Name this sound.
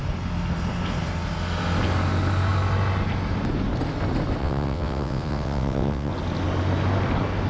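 motorcycle engine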